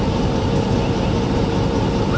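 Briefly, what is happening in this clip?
Outdoor countryside ambience: a steady background hiss with a faint steady hum, and songbirds chirping.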